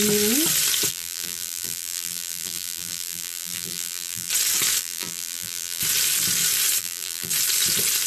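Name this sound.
frying food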